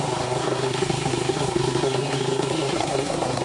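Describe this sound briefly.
Tao Tao DBX1 140cc pit bike's single-cylinder four-stroke engine kick-started.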